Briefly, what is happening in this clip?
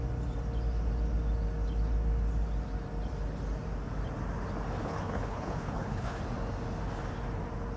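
Outdoor construction-site and street noise: a steady low rumble and hum of engines, with scattered sharp knocks and clicks like hammering.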